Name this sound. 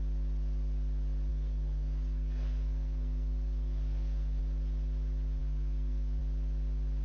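mains hum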